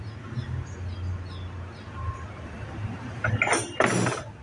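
Metal tools and motorcycle engine parts clinking during hand assembly work, with a cluster of sharp clinks and knocks about three and a half seconds in, over a steady low hum.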